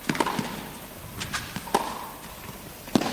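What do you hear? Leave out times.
Tennis rally.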